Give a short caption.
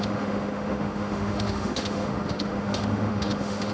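Computer keyboard keys clicking faintly and irregularly as a word is typed, over a steady low hum.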